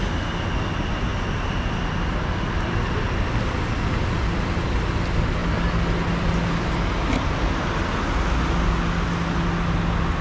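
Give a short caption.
Street traffic: car engines running and tyres on the road, with no one speaking.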